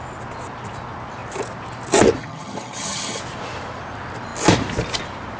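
Two sharp cracks from a cardboard shipping box being worked open, about two and a half seconds apart, with a short rustle between them.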